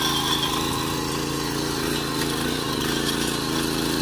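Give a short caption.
The 7.5 HP petrol engine of a power weeder running steadily.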